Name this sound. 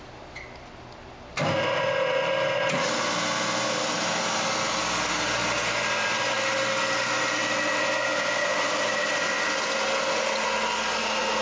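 industrial mixer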